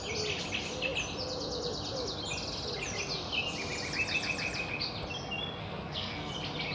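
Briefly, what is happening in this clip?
Several songbirds singing at once, with loud, varied phrases and rapid trills of repeated notes; a common nightingale is singing close by.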